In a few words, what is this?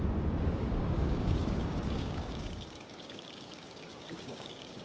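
frying pan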